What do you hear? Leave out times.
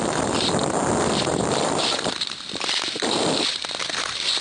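Ice skates striding and gliding over clear black lake ice, with an irregular run of crackling clicks and scrapes.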